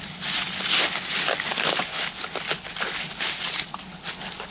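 Dry grass rustling and crackling faintly as hands twist and tuck it into a bird's-nest tinder bundle, in a run of short, irregular crackles.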